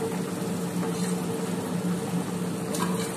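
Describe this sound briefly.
Batter-coated cabbage pieces deep-frying in hot oil in a kadai, a steady sizzle.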